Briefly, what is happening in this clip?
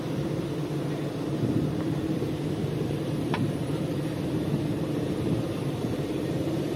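City street traffic: a steady low rumble of passing vehicles.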